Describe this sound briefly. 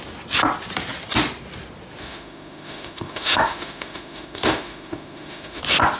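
Tarot cards being dealt and laid down on a wooden tabletop from a handheld deck: about seven sharp taps and clicks, irregularly spaced.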